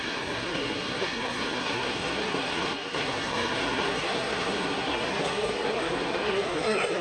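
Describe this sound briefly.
Locomotive-hauled passenger train pulling into a station platform, its running noise growing steadily louder as it approaches.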